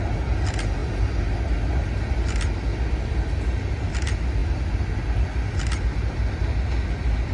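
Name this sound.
freight train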